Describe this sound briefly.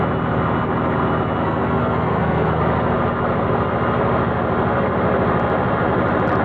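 Diesel engine of a 1980 Kenworth truck running steadily under way, heard from inside the cab.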